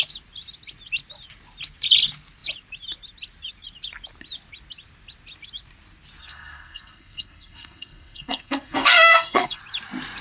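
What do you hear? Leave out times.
Newly hatched chicks peeping in short, high chirps under a broody hen.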